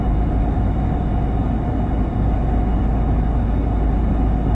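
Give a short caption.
Steady road and engine noise of a car being driven, heard inside the cabin.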